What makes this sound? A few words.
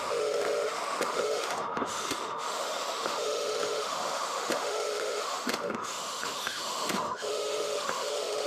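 RC model motor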